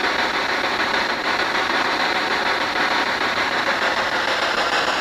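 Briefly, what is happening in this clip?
Steady hiss of radio static from a spirit box sweeping through stations while it waits for an answer.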